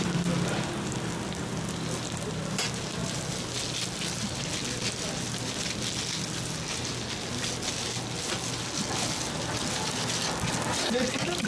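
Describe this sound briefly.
Sorghum hotteok frying in oil on a flat griddle, a steady sizzle.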